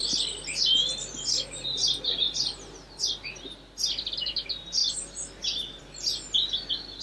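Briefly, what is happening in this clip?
Several birds singing, a dense run of quick, high chirps and short trills overlapping one another.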